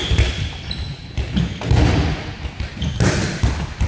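Handballs thudding on the sports-hall floor and against the goal during a shooting drill, the loudest impact about two seconds in, with short high sneaker squeaks, all echoing in a large hall.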